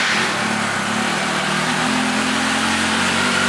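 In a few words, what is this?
motorcycle engine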